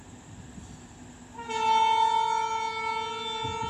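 Horn of a WAG-12B electric freight locomotive sounding one long, steady blast that starts a little under two seconds in, over the low rumble of the approaching train.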